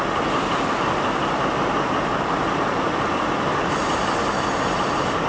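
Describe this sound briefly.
MTU 4000 diesel engine of a DB class 218 diesel-hydraulic locomotive running steadily while the locomotive stands, a constant engine sound with a steady whine in it.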